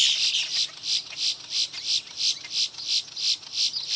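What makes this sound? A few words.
insect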